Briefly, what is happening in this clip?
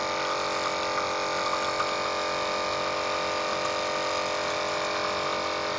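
CISNO portable espresso machine's battery-powered 15-bar pump running with a steady buzzing hum as it pushes hot water through a Nespresso capsule.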